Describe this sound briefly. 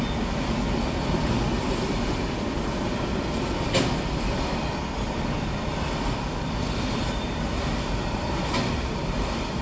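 Autorack freight cars rolling past: a steady rumble of steel wheels on the rails.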